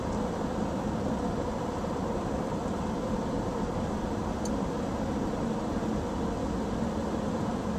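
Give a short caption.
Steady road and engine noise of a car cruising at an even speed on a smooth multi-lane road.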